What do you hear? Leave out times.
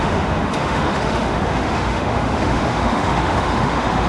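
Busy New York City intersection traffic din: a steady, dense wash of cars, trucks and buses.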